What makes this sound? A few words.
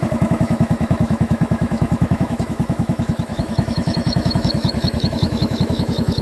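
motorcycle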